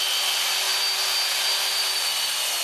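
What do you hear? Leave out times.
Electric power saw running at speed while cutting a 1x8 wooden board.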